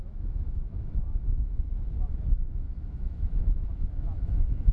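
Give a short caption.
Road and engine rumble heard inside a moving van's cabin.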